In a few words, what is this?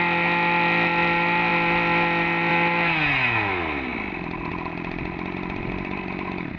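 brush cutter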